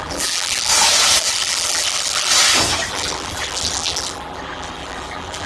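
Kitchen tap running into the sink for about two and a half seconds, then shut off, followed by a few faint knocks.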